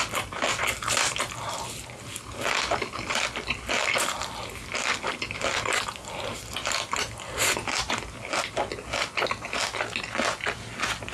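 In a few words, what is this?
chewing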